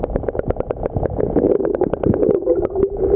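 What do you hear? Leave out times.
Muffled underwater sound of river water picked up by a submerged camera: dense, fast crackling clicks and bubbling over a dull wash.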